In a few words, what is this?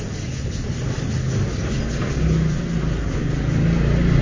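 vehicle engine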